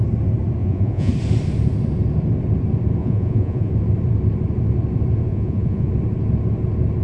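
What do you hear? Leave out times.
2010 NABI 40-SFW transit bus's Cummins ISL9 diesel engine running steadily.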